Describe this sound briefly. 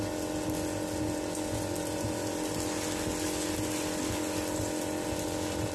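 Puran poli frying in ghee on a flat tawa griddle: a steady sizzle, with a constant hum underneath.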